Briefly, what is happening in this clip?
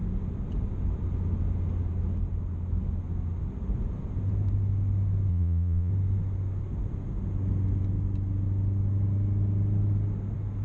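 Subaru Crosstrek's flat-four engine and 5-inch Nameless Performance muffler at steady highway cruise, heard inside the cabin: a constant low exhaust drone with road noise, easing off briefly a few times.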